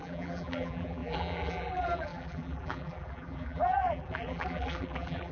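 Voices yelling long drawn-out calls across a ballpark, with a single sharp crack about two and a half seconds in.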